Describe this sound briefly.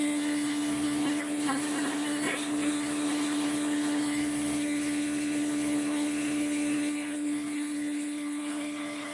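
Broom-handle rounding machine running, its motor and cutter head giving a steady hum over a constant hiss as square wooden sticks are fed through the feed rollers to be turned round.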